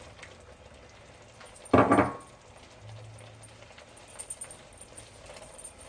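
Curry gravy simmering in a pot, with faint crackles and small pops. One short, louder sound comes about two seconds in.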